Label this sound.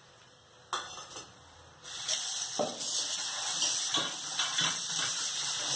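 running tap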